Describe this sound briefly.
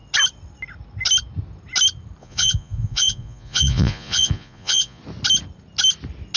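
Grey francolins calling.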